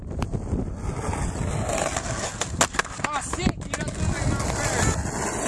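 Skateboard wheels rolling on concrete, a steady rumble, broken by several sharp clacks of the board. Short shouts from people nearby come around the middle.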